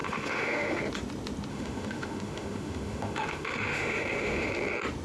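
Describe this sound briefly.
Harlequin macaw chick (blue-and-gold × green-winged hybrid) giving raspy food-begging calls while being syringe-fed.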